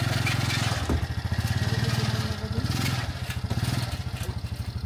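Honda Cub's small single-cylinder four-stroke engine idling with an even, rapid putter. There is one sharp click near the end.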